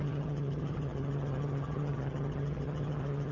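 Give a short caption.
Light helicopter in flight heard from inside its cockpit.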